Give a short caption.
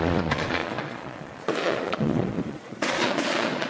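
Daytime aerial firework shells bursting overhead in quick succession, sharp loud bangs each trailing off in a rolling echo.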